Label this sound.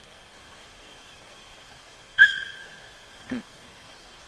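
footsteps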